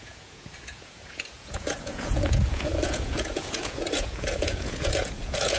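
Footsteps crunching through grass at a walking pace, roughly two a second, starting about two seconds in.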